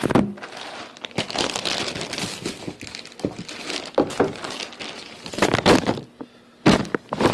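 Clear plastic packaging bag crinkling and rustling in irregular bursts as a polo shirt is handled and pulled out of it, with a few sharp knocks of handling noise.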